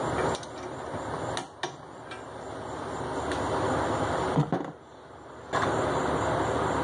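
A few sharp metal clicks and clinks from hand tools on a steering knuckle and its cap bolts, over a steady background hum. The hum drops out briefly just after the middle.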